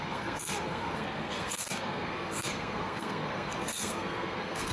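Butter knife scraping down a coral trout's rib cage as the fillet is cut away, in about four short strokes roughly a second apart. A dull thump comes near the end.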